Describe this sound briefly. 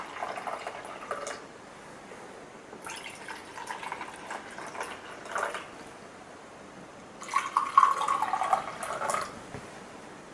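Liquid poured from a ceramic teapot into enamel mugs one after another.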